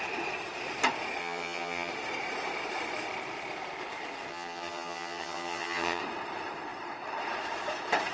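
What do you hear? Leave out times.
Tatra 815 8x8 trial truck's diesel engine running under load and revving as it works through deep sand.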